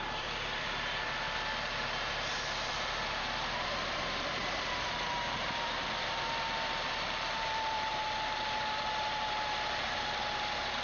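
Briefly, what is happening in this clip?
Three-axle double-decker bus's rear-mounted engine idling steadily.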